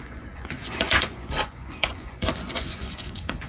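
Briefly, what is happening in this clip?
Small sharp clicks and taps of watchmaker's tools on the little metal parts of a wristwatch movement being taken apart.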